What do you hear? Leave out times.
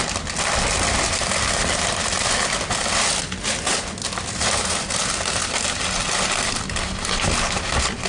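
Folded paper sheets crinkling and rustling as hands unfold them.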